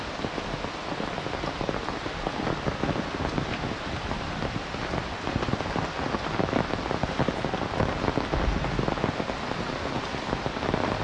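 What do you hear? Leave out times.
Heavy rain falling steadily, a dense patter of countless drops.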